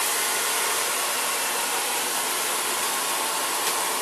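A steady, even rushing hiss that holds the same level throughout.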